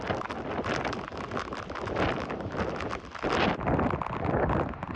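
Tropical-storm wind gusting hard across the microphone, a rough, buffeting rush that swells in a strong gust a little past halfway.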